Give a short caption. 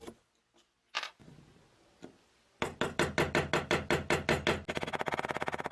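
A few single knocks of the wooden spirit level being handled on the workbench.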